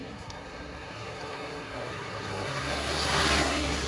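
A motor vehicle passing by on the street, its sound building to a peak near the end.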